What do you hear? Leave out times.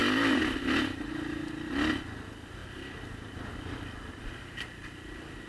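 Enduro dirt bike's engine, heard from the rider's own bike: a few short throttle blips.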